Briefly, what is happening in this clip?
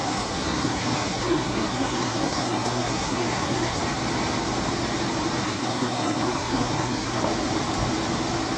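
Steady low hum and hiss of room noise, with a few faint small clicks.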